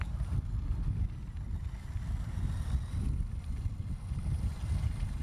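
Wind buffeting the microphone: a loud, uneven low rumble with a faint hiss above it.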